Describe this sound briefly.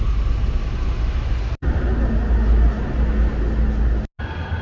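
Outdoor city-centre street noise with a low traffic rumble, broken by three abrupt dropouts at edits.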